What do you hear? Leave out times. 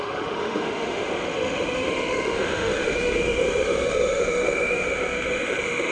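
Radio-controlled scale model trucks running steadily with an engine-like sound, its pitch shifting slightly as they move.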